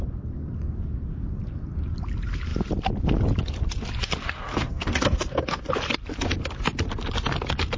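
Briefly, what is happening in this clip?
A landed fish flopping and slapping on the plastic deck of a kayak.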